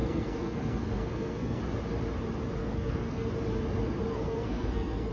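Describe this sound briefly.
Hankyu electric train running.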